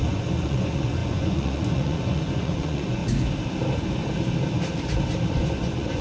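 Lidded stockpot of water on the stove, rumbling steadily as it heats toward a boil, with a single click about three seconds in.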